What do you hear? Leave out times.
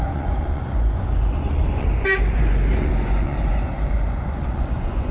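Loaded coal dump trucks (Hino 500) drive past close by, their diesel engines running loudly.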